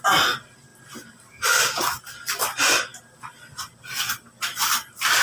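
A man breathing hard after a set of push-ups: a series of short, loud, noisy breaths, about six of them, the first and loudest near the start.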